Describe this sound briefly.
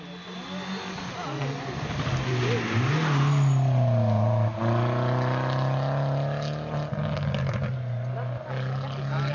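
Mini Cooper S rally car's turbocharged four-cylinder engine driven hard on a stage, its note rising and falling again and again as it accelerates, shifts and brakes for corners.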